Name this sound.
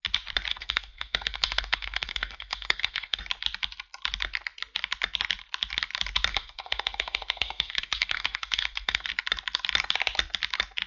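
mechanical keyboard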